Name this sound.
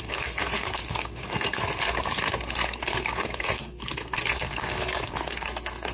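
plastic bag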